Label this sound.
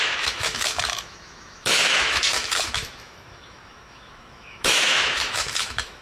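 rifle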